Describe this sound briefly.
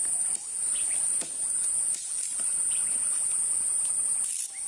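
Steady, high-pitched drone of forest insects.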